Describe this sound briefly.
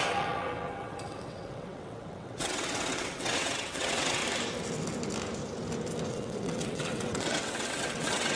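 Schlatter flash butt welding machine flashing on a rail joint.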